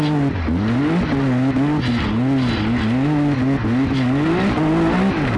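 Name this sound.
UTV engine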